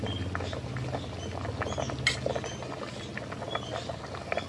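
Pot of jackfruit curry simmering: soft, irregular bubbling and crackling at the surface, with a single light clink about halfway through.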